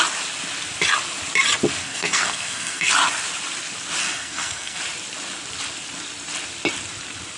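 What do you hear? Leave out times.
Metal spatula stirring and scraping meat around a large metal wok as it fries, with steady sizzling underneath and repeated clanks and scrapes of metal on the pan.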